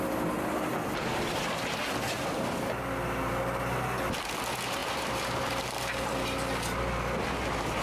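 Cat 314E excavator running, its engine and hydraulics working under load, while its bucket tears into a house's roof and wood framing with repeated splintering and cracking.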